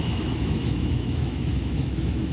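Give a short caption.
Alsthom diesel-electric locomotive passing close by.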